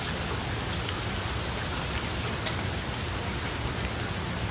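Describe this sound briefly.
Steady rain falling: an even hiss over a low rumble, unchanging throughout.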